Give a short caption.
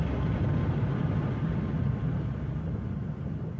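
Scuba diver's exhaled air bubbles rushing up past the underwater camera housing.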